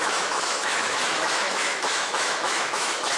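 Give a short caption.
Audience applauding, a long steady round of clapping.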